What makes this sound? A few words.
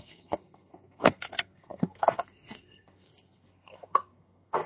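plastic wrap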